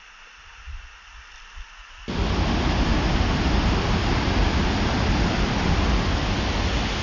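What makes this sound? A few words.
wind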